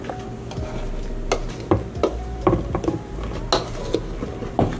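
A spoon knocking and scraping against mixing bowls as dry flour mixture is emptied from one bowl into another: a string of light, irregular clicks.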